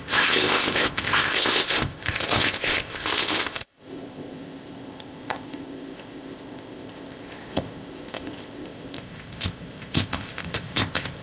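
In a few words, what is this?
slime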